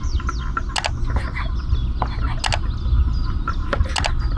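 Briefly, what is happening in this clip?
A knife slicing through raw fat on a wooden cutting board, the blade knocking sharply on the board a few times. Birds chirp with quick downward-sweeping notes throughout.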